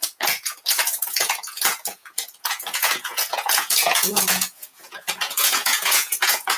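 Hard plastic packaging crackling, with quick irregular clicks and snaps, as Bakugan toys are worked free of their packaging by hand.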